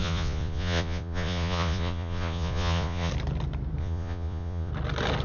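Zip-top plastic bag crinkling as it is handled and pulled open, over the steady low hum of a generator.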